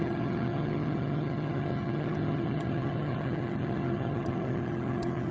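Small motorboat's outboard engine running steadily across the river, an even, unchanging drone.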